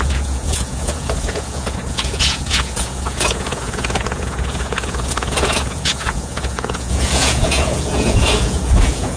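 Wooden craft stick stirring two-part epoxy resin and hardener in a plastic mixing cup: faint, irregular scrapes and taps of the stick against the cup walls. A soft knock near the end as the cup is set down on the table.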